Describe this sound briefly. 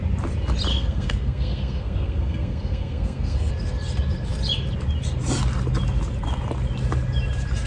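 Scattered light scrapes and clicks of a metal ladder mesh panel being handled and pushed down into mulched soil, over a low steady outdoor rumble.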